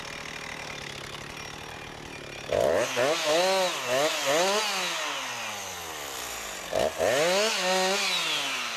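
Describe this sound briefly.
Husqvarna 357 XP two-stroke chainsaw idling.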